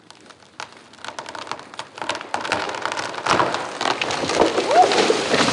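A hung-up tree's trunk and limbs cracking and snapping as it gives way and comes down. The crackling grows denser and louder over the last few seconds and ends in a heavy thump as the tree lands.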